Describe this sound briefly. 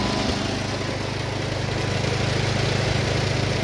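The Briggs & Stratton engine of a 1960s Montgomery Ward Squire Garden Mark lawn tractor running steadily, its first run after sitting unused for a year.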